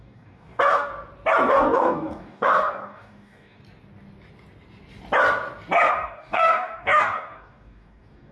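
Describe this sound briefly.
Puppy barking: about fourteen sharp, high barks in four quick bursts, with short pauses between the bursts.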